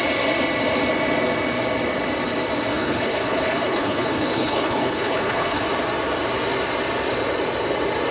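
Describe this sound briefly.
Airbus A319 jet engines running steadily at idle: a continuous loud roar with a steady high whine on top.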